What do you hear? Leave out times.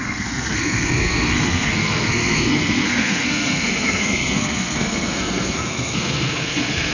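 Electric air blower running steadily, feeding air into an inflatable slide through its inflation tube.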